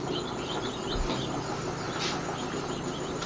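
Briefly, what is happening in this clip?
Outdoor ambience of insects and birds.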